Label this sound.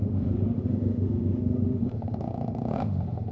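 motorcycle engine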